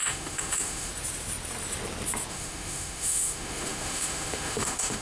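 Light clicks and scrapes of ceramic tile pieces being handled and pressed into thinset mortar: a few scattered clicks with a soft scrape in the middle.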